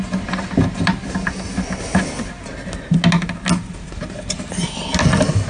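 A screwdriver working a round crosshead screw into a wooden vivarium panel: a handful of small, irregularly spaced clicks and scrapes of metal on metal and wood, with faint handling noise.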